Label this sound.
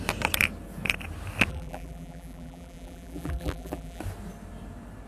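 clicks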